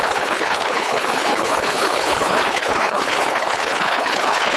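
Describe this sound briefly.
Steady rush of wind and road noise over the microphone of a moving motorcycle.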